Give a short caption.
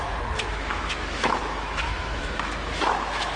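Tennis ball hit back and forth with rackets in a baseline rally on a hard court.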